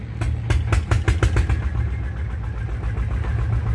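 An engine idling with a steady low throb, with a quick run of sharp clicks from about half a second to two seconds in.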